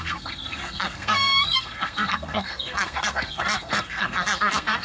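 Mixed flock of chickens, ducks and guinea fowl calling at feeding time: one drawn-out call about a second in, then a dense run of rapid, harsh, honking calls.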